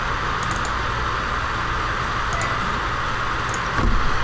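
A few faint computer mouse clicks over a steady background hiss, with a soft low thump about four seconds in.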